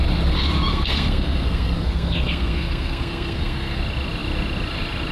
Under the tree, Bird calls, Insect sounds
Puli Township, 桃米巷48號